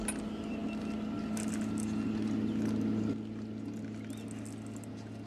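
Boat motor humming steadily. The hum swells, then drops back suddenly a little past halfway.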